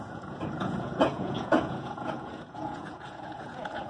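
Steam traction engine pulling away, its exhaust giving sharp chuffs about half a second apart over a steady rumble of the engine and its iron-shod wheels on the road; the chuffs grow fainter as it moves off.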